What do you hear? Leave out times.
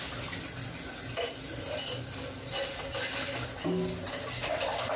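Water running while a bucket and paintbrushes are rinsed out.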